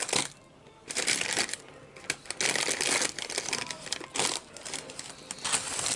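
Empty paper nugget bag being crumpled and folded by hand: an uneven run of paper crinkling, loudest from about a half to three and a half seconds in.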